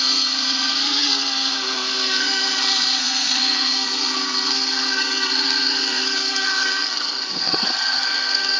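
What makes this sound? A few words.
model boat engine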